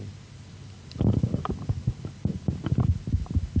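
Handling noise from a handheld microphone that has just been switched on: from about a second in, a fast, irregular run of low thumps and knocks as it is handled and passed between hands.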